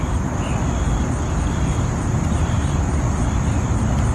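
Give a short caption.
Crickets chirring in a steady high trill.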